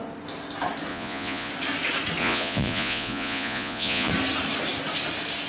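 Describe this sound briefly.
Kitchen tap running into a stainless steel sink while hands are rinsed under the stream, with a few light knocks against the sink.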